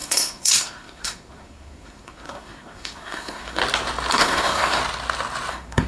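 A few sharp clicks in the first second, then brown paper rustling and crumpling for about two and a half seconds as a paper funnel is pulled off a glass bottle's neck and scrunched up in the hands.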